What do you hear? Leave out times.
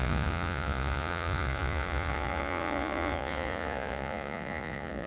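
Traxxas Summit RC monster truck's electric motor and gearbox whining.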